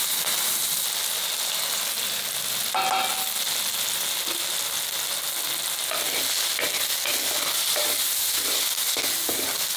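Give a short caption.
Shallots, green chillies and curry leaves sizzling in hot oil in a stone kadai, stirred with a spatula that scrapes and taps against the pot.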